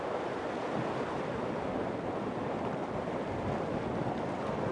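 Sea surf washing against a rocky shore in strong wind, a steady rushing noise with wind buffeting the microphone.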